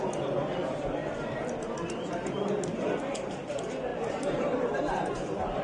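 Football ground ambience: indistinct voices and chatter of players and a sparse crowd over a steady background hum, with scattered faint high clicks.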